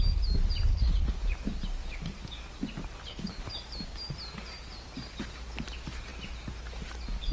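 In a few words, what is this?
footsteps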